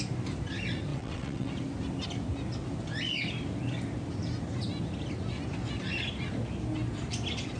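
Java sparrows (Java finches) chirping: short, scattered calls throughout, with one louder rising call about two and a half seconds in.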